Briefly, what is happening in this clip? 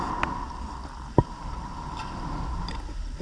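Scuba diver's breathing heard underwater through the camera housing.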